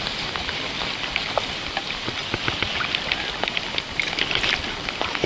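Light rain falling: a steady hiss with scattered drops ticking irregularly, and one sharper tick about four and a half seconds in.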